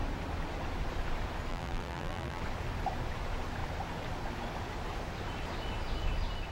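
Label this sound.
stream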